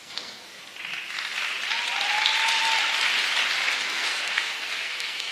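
Arena audience applauding, swelling about half a second in and slowly tapering off, with a brief whistle from the crowd near the middle.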